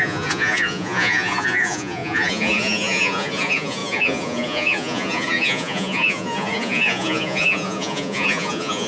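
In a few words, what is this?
chirping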